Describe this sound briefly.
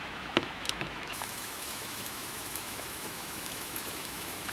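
Steady rain falling.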